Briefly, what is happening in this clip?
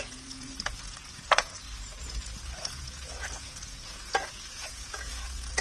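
Chicken, pork and onion pieces sizzling steadily in hot oil in a nonstick pan while being stir-fried, with a spatula clicking and scraping against the pan now and then.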